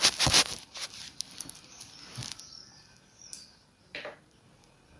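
Handling noise from the phone being set in place: rustling and several soft knocks at the start, dying away within about two and a half seconds. Then two brief soft rustles, about four and five seconds in.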